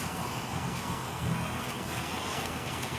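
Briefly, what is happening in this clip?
Red smoke firework hissing as it burns.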